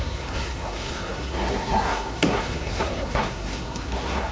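Wooden spoon stirring and scraping basmati rice with sautéed vegetables in a hot nonstick frying pan, with a light sizzle as the rice reheats. Several scrapes, the sharpest about two and a half seconds in.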